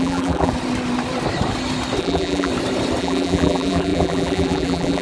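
Steady engine-driven machinery running during a concrete pour, a constant hum over continuous noise, as fresh concrete is placed and vibrated around the reinforcing bars.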